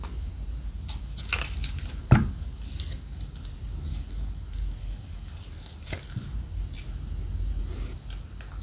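Small plastic zip-lock bag of gold glitter slime crinkling and crackling as it is handled and squeezed out into a bowl, in scattered sharp snaps, the loudest about two seconds in.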